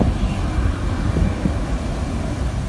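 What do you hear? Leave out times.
Jet airliner's engines running on the runway.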